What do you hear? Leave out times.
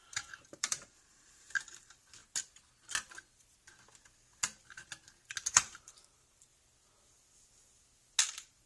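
Irregular sharp clicks and taps of a circuit board and hand tools being handled in a plastic electric-fence-energizer case, as the board's wire connectors are pulled off and the board is lifted out.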